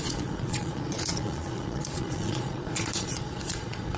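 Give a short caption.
Paper and tape being handled on a notebook page: scattered small crinkles and clicks as a torn paper piece is pressed down and a strip of tape is peeled and smoothed over it.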